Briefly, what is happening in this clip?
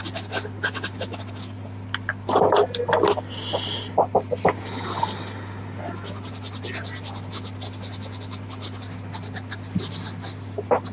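Pastel pencil scratching on velour paper in quick, short strokes as a leaf is shaded, over a faint steady hum.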